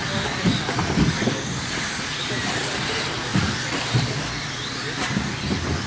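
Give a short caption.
Electric radio-controlled off-road buggies with 17.5-turn brushless motors racing: a steady hiss of motors and tyres on the track, with whines rising and falling as the cars speed up and slow down, and a few knocks from landings.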